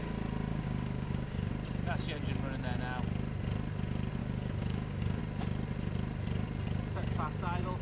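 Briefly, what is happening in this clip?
Honda EU20i inverter generator's small single-cylinder four-stroke engine pull-started on choke, catching at once and running on its test run after an oil, spark plug and air filter service.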